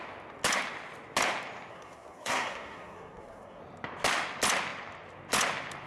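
Rifles firing blank rounds through yellow blank-firing adaptors: about eight single shots at an irregular pace, each dying away in a short echo.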